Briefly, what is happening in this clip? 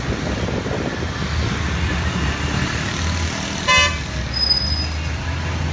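Road traffic heard from inside a car: a steady engine and road hum.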